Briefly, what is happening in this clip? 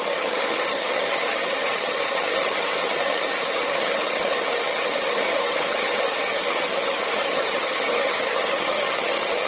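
Dumore 44 tool post grinder running steadily at speed while its wheel is dressed by a single-point diamond, mixed with a vacuum cleaner extracting the dressing dust. A constant motor whine over an even rushing noise.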